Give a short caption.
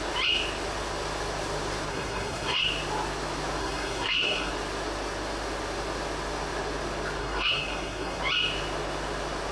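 Owl calls.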